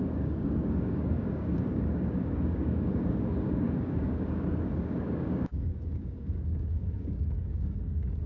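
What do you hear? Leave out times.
Car driving, heard from inside the cabin: steady engine and road noise on a paved road.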